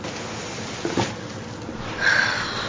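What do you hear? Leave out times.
Paper coupons and plastic-wrapped sample packages being gathered up by hand.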